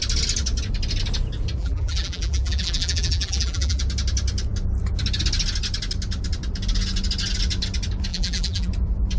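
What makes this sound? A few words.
cat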